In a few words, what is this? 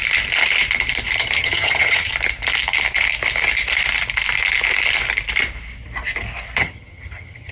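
plastic packaging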